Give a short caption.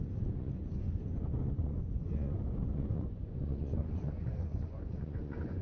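Wind buffeting the microphone as a chairlift chair rides up the cable, a steady low rumble.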